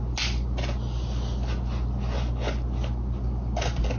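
Scissors snipping through paper: a few short cuts, the first and sharpest about half a second in, over a low steady hum.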